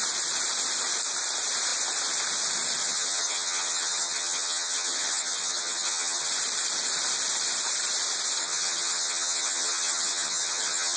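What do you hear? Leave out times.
Hailstorm: a steady, dense hiss of hail falling without let-up.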